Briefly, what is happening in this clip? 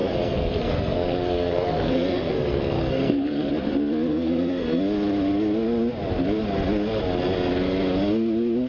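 Dirt bike engine under way on rough ground, revving up in repeated rising runs that drop back at each gear change or throttle-off, with a few brief dips where the throttle is closed.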